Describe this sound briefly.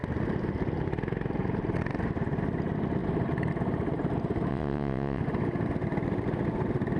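Small engines of motorized trikes running steadily.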